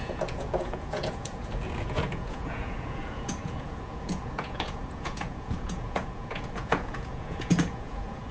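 Scattered light clicks and taps at irregular intervals, from a cable and small tools being handled on a workbench.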